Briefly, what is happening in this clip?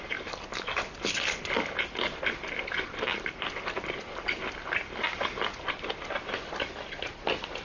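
Close-miked chewing of oven-baked chicken drumstick meat: a quick, irregular run of mouth clicks and smacks.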